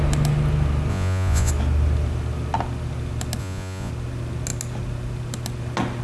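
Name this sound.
computer keyboard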